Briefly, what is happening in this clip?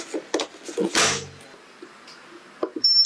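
A FOTILE countertop steam oven's door shuts with a series of sharp clicks and knocks.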